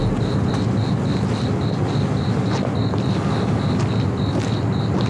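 Crickets chirping faintly and evenly, about three chirps a second on one high note.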